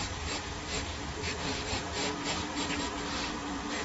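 Pencil drawing on paper, faint: short scratching strokes, about two or three a second, as lines are sketched.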